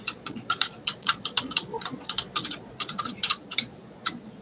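Typing on a computer keyboard: a rapid, irregular run of key clicks that stops about four seconds in.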